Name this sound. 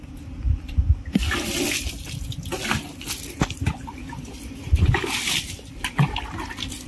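scrubbing brush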